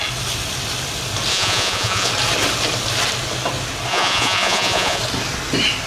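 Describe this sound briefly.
Fried cauliflower pieces tipped into a kadai of sizzling onion-sauce masala and stirred with a spatula: the food sizzles steadily while the spatula scrapes and tosses in repeated bursts.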